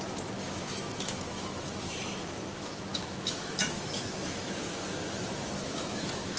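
Papri dough discs deep-frying in hot oil in a steel karahi, with a steady sizzle throughout. A wire-mesh skimmer stirs them and clicks against the pan a few times a little past the middle.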